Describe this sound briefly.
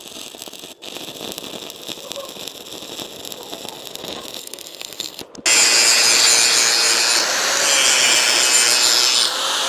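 Stick welder arc crackling and hissing as a 7018 rod lays a cap pass over a porous TIG root weld on a steel hydraulic cylinder.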